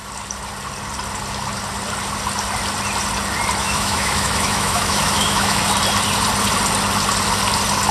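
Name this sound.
stream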